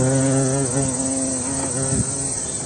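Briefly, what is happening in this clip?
Wing buzz of a wasp at its nest.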